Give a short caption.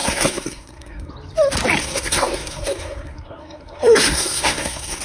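Animal whimpering cries in three short bursts, each a falling squeak over a hissy rush.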